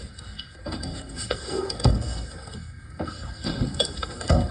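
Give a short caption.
Scattered metal clicks and clanks of a socket wrench and bolts being worked on a driveshaft flange.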